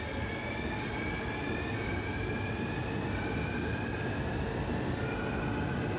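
New Taipei Metro Circular Line steel-wheel medium-capacity train pulling out of the station and gathering speed, over a steady rumble of wheels on rail. Its traction motors whine, the pitch climbing, dropping back and climbing again several times as it accelerates.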